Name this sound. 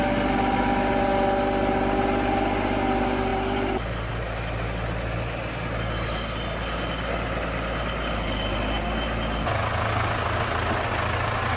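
tractor engine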